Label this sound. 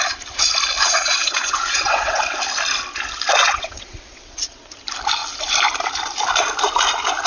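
water splashing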